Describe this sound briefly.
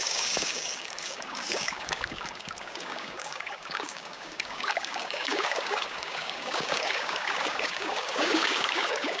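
Small waves lapping on a stony lakeshore under light wind, with a spinning reel being wound in to retrieve a lure and a few small clicks.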